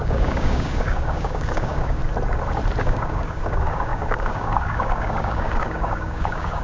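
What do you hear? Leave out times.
A Hobie Mirage Lynx pedal kayak moving forward under its pedal drive: water running along the hull, with many light clicks and creaks from the drive and the boat.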